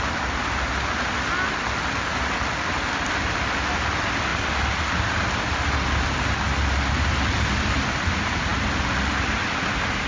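Steady light rain falling on grass and leaves, an even hiss.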